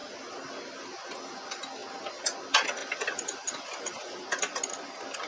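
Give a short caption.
Small metal clicks and knocks of hand tools and hardware as the steering control rod is removed from a Scag Tiger Cub zero-turn mower.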